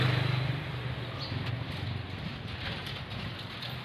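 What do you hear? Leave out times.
Street traffic.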